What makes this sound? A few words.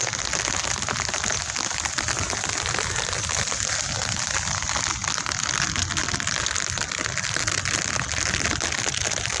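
rain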